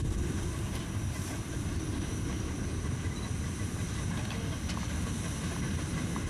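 Narrow-gauge steam locomotive working slowly with a short freight train: a few strong exhaust chuffs in the first half-second, then a steady hiss of steam over a low rumble of the engine and wagons.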